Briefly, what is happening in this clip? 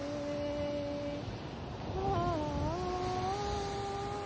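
Wind and surf noise with a low rumble, and over it a few long held notes, each with overtones.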